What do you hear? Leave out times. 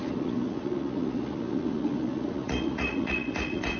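Hand hammer striking a red-hot 3/8-inch round steel bar on an anvil, drawing out a taper.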